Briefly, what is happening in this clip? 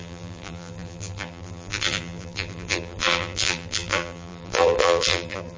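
A wrench working the lathe's mounting bolt at the tailstock end after it has been shimmed: irregular sharp metal clicks and clanks, some in quick clusters, as the bolt is tightened.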